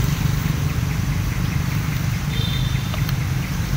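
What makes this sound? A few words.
rumble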